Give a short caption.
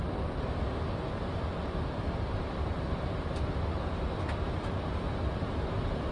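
Steady cockpit noise of a Boeing 737-800 in flight: a low rumble of airflow and engines heard on the flight deck.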